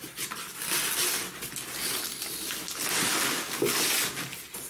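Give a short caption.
Plastic-bagged comic books being handled and riffled through in a cardboard comic box: the bags rustle and crinkle as they slide against each other.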